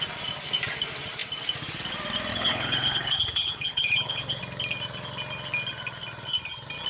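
A herd of goats on the move, with a high, steady tinkling chime running through and one long bleat starting about one and a half seconds in.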